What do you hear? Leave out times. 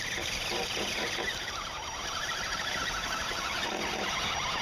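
Axial SCX-10 electric scale crawler driving over grass and dirt, with the faint high whine of its motor and gears and its tyres rustling and crunching over the ground.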